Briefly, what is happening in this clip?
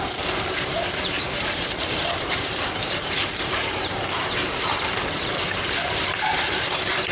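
A plastic-gloved hand squishing and kneading a soft banana, maida and jaggery dough in an aluminium pot, with irregular wet squelches and clicks against the metal. A steady, fast-pulsing high insect chirring runs behind it.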